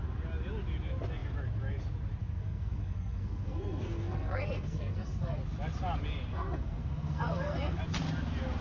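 Kawasaki KRX side-by-side's parallel-twin engine running at a steady low drone while crawling along a rough dirt trail, heard from on board the machine.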